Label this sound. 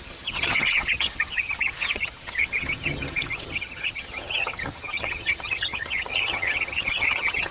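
chicks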